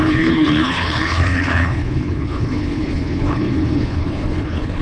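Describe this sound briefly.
A 450cc four-stroke motocross bike's engine, heard from on board while riding a dirt track.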